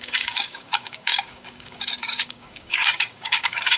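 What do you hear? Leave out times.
A small screw and metal washer clicking and clinking against the plastic foot of a roof-rack crossbar as they are fitted and turned in by hand: a scatter of faint, irregular ticks.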